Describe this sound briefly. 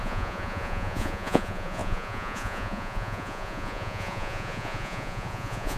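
Outdoor ambience of wind buffeting the microphone, with a faint steady low hum underneath and a few faint clicks and knocks.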